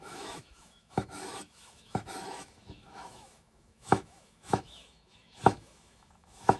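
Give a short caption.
Santoku kitchen knife cutting through firm food and knocking on a wooden cutting board.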